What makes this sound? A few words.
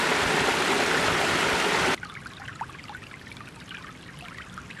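stream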